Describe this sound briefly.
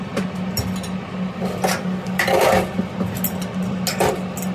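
Kitchen handling sounds over a steady low hum. Chopsticks and a mesh strainer give light clicks and clinks against a pot.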